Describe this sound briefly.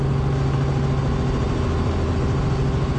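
Helicopter engine and rotor drone heard from inside the cabin in cruising flight: loud and steady, a low hum with a few higher steady tones over it.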